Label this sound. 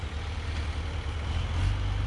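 truck engine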